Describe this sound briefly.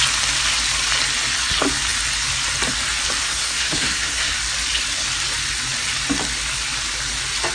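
Minced garlic sizzling steadily in melted butter in a pan while being toasted.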